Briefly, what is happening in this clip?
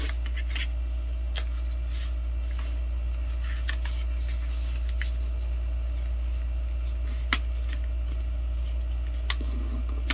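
A sheet of paper being folded and creased by hand on a tabletop: scattered soft taps and crinkles.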